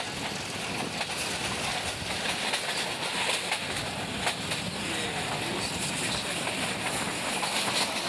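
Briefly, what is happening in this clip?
Passenger train running at speed, heard from inside a coach at an open window: a steady rumble of wheels on the rails with occasional sharp clicks.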